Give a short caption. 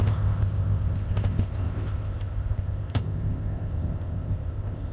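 Scooter riding along a road: its small engine running under a steady low rumble of road and wind noise.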